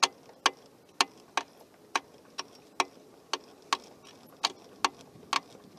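Sharp, regular clicks, about two a second, as a truck's factory bottle jack is cranked round with its long handle and extension, pressing down on a tire to break the bead off the rim.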